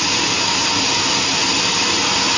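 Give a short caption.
Band sawmill machinery running steadily: an even hiss with a faint steady hum.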